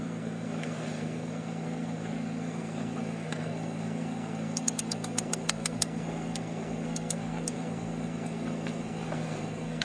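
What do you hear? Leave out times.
Borewell drilling rig's engine running at a steady pitch, with short runs of rapid sharp clicks several times over.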